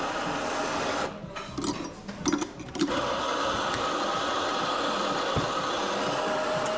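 Steady mechanical whir of espresso-bar equipment. About a second in it drops away for a moment, with a few sharp metal clacks as a portafilter is handled, then the whir runs on again.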